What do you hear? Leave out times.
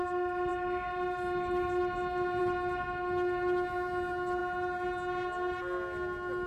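A long, twisted shofar blown in one long, unbroken blast held on a single steady note, its loudness wavering a little.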